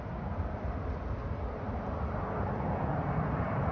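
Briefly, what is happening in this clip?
Jet airliner descending on approach, a steady engine noise that grows gradually louder as it comes nearer.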